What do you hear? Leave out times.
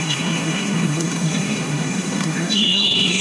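Steady trickle of pond water through a leak in a beaver dam, under frog calls.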